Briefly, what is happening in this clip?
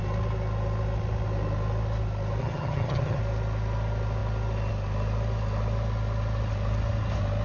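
JCB 3DX Xtra backhoe loader's four-cylinder diesel engine running under load as the front bucket pushes and carries a large stone.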